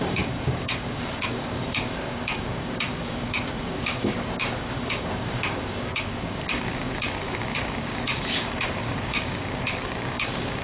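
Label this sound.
clock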